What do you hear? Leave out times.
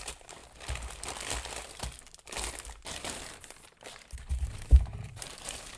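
Small plastic zip-lock packets crinkling and rustling as they are picked through by hand.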